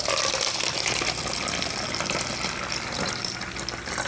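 Liquid tea poured from a ceramic mug through a small plastic funnel into an empty plastic squeeze bottle: a steady trickle as the bottle fills, with a few faint clicks.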